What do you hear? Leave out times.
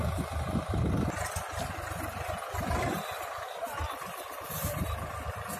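Swaraj 744 FE tractor's three-cylinder diesel engine running as the tractor drives over rough field ground.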